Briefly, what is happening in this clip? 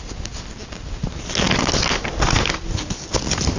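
Magazine pages being handled and leafed through: short bursts of paper rustling, coming and going.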